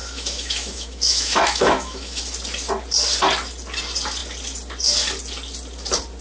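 Hands mixing and squeezing sticky cinnamon-coated dough chunks in a stainless steel mixing bowl to coat every piece, giving a series of short, irregular soft squishes.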